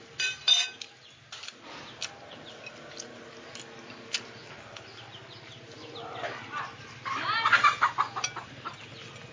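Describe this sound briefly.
Chickens clucking.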